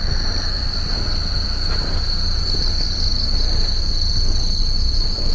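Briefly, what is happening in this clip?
Crickets giving one continuous high-pitched trill in the evening, over the steady tread of footsteps on a village path.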